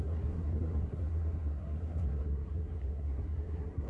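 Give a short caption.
A ferry's engines running: a steady low rumble with a constant hum.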